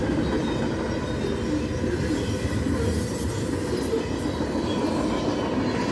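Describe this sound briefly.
Freight train's cars rolling past close by, steel wheels clattering over the rail joints in an uneven, continuous rhythm.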